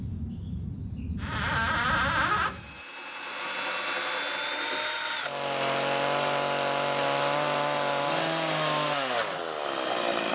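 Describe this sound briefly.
A low rumble.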